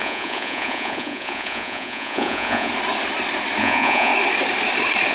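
Flowing river water mixed with the diesel engine of a backhoe loader running as it works in the shallow riverbed.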